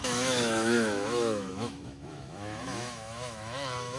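Dirt bike engine revving up and down in quick repeated surges, about twice a second, as the rider works the throttle climbing a steep, rough hill.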